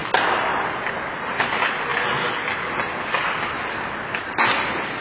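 Ice hockey game in play: about four sharp clacks of sticks, puck and boards, spread over a few seconds, over steady rink noise. A brief rising, then held tone sounds near the end.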